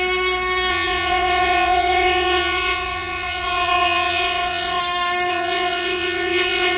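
Ryobi 4V cordless high-speed rotary tool running at high speed with a grinding head on, smoothing a jagged edge. The steady whine holds its pitch under the work and doesn't bog down.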